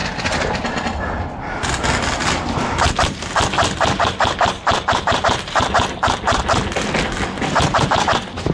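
Airsoft guns firing in quick strings of shots, about six a second, in three volleys over the second half.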